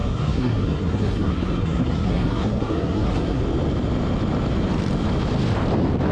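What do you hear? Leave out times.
Wind buffeting the microphone over the steady running of a Honda XR250 Tornado's single-cylinder engine while riding along the highway.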